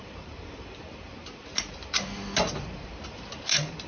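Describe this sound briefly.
Stick (SMAW) welding arc from a small inverter welder.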